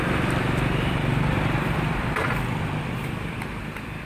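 Steady street background noise with a low hum, fading away near the end, and a single sharp click about two and a half seconds in.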